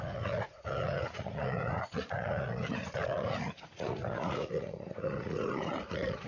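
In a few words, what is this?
dogs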